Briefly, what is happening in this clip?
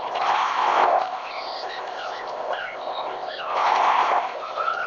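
A flock of birds chattering with many short rising and falling calls, goose-like honks among them.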